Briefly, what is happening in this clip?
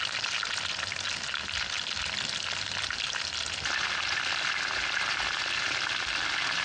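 Whole quails deep-frying in hot oil in a wok: a steady sizzle full of small crackling pops.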